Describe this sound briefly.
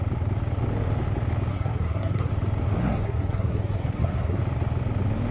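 Off-road dirt bike engine revving.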